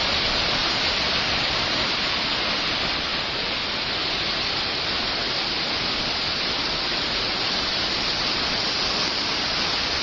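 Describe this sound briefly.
Water pouring over an erosion-control dam's spillway and splashing onto the rocks below.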